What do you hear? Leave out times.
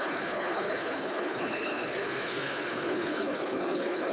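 Engine sounds from 1:16 RC tanks' sound units.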